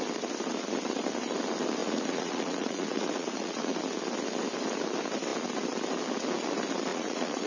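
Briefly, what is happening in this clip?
Heavy monsoon rain falling steadily on an umbrella held overhead and on the rice field around it, an even, unbroken hiss of rain.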